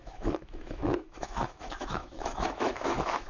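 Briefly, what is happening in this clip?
Hard ice being bitten and chewed right at a clip-on microphone: dense, rapid crunching that goes on with only brief pauses.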